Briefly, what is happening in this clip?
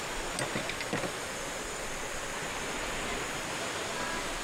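Jetboil camping stove being lit.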